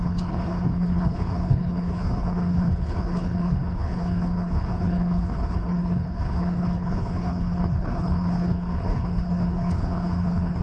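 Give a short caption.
Airliner cabin noise on the ground: the aircraft's engines and air systems make a steady low hum that throbs slightly and regularly, with a few steady higher whining tones over a rushing haze.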